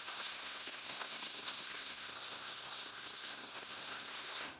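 MIG welding arc running steadily on steel, a dense crackling hiss as a short weld bead is laid, cutting off suddenly near the end when the trigger is released.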